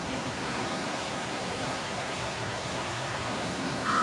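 Steady rush of running water, an even hiss with no rhythm. A short high tone sounds briefly near the end.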